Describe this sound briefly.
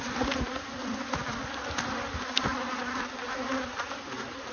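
Honeybee colony buzzing steadily in a low hum, with scattered knocks and clicks.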